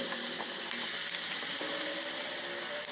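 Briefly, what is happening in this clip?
Masala sizzling in an aluminium karahi as boiled beef marrow bones are ladled in, with short clicks of the metal ladle against the pots.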